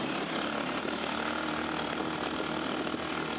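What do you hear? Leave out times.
Go-kart's 10 hp engine running steadily while the kart drives, heard close up from on board, its pitch rising and falling a little with the throttle.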